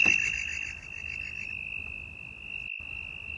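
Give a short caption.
Night chorus of crickets and other insects.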